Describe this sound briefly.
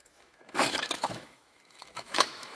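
Footsteps crunching and cracking over rubble and broken plaster: a few separate crunches.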